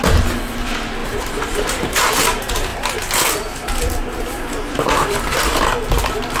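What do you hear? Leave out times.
Panini Hoops basketball card packs being torn open, their wrappers crinkling as the cards are handled.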